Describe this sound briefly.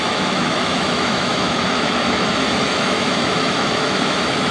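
Airbus A350-900's Rolls-Royce Trent XWB jet engines running at taxi power: a steady rush with several fixed whining tones.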